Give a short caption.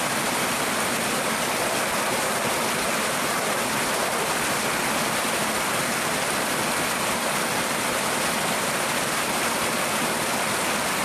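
Twin mini waterfall splashing over rocks into a shallow pool: a steady, even rush of falling water.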